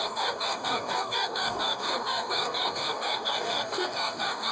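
G-scale model trains running on track, giving a steady, fast, even clicking of about five clicks a second. A faint short note repeats about twice a second from about three and a half seconds in.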